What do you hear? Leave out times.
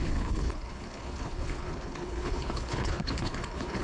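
Mountain bike being ridden over a root-covered trail: the bike rattles and clatters over the bumps against a heavy low rumble of wind on the microphone.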